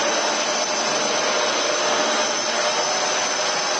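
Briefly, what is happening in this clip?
Angle grinder with a diamond disc grinding a concrete subfloor, with a Makita vacuum drawing the dust off its shroud, running steadily with a high whine over the grinding noise. The grinder is taking down a high spot in the concrete to bring the floor level.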